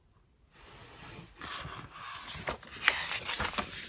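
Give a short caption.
Glossy photobook pages being turned and rubbed by hand.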